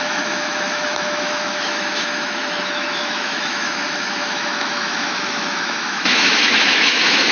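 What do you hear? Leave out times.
Steady rushing roar of a flooded river's standing wave and whitewater.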